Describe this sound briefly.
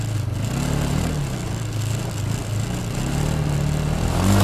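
Yamaha Bruin ATV's single-cylinder four-stroke engine running under way on a dirt trail, its pitch rising and falling with the throttle.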